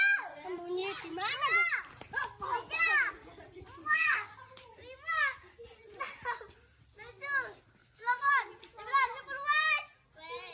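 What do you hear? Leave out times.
Several children shouting and calling out at play, a string of short high-pitched calls that rise and fall in pitch.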